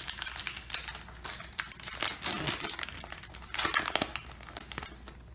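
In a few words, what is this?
foil wrapper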